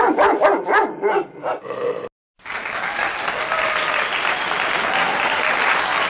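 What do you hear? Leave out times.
A sharp click.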